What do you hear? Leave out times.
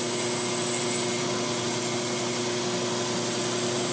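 Belt grinder running steadily with a 60-grit belt over a large contact wheel, hollow-grinding the bevel of a heat-treated steel adze.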